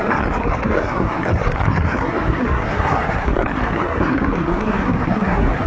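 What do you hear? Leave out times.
Wind buffeting the microphone from a moving car, over a steady rumble of road noise.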